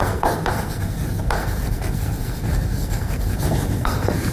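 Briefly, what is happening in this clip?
Chalk writing on a blackboard: irregular sharp taps and short scratchy strokes as the chalk is pressed and dragged across the board.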